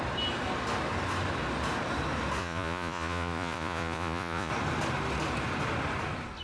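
Steady distant vehicle rumble with a few faint clicks, fading away near the end.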